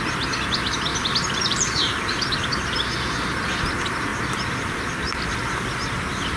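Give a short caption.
Birds chirping over steady outdoor background noise.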